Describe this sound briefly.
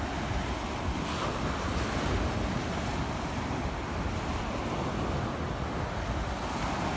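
Surf breaking and washing up a sandy beach, rising and falling in slow swells, with wind buffeting the microphone in a steady low rumble.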